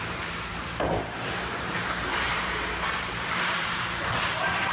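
Ice hockey play around the goal: skate blades scraping the ice, with a loud sharp knock of puck or stick about half a second in and a smaller knock about four seconds in.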